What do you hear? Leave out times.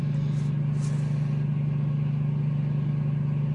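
A steady low hum, unchanged throughout.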